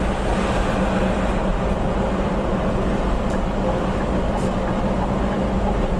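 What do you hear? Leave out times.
Steady drone of a Scania coach's engine and tyres at highway cruising speed, heard from inside the cabin, with a low hum throughout.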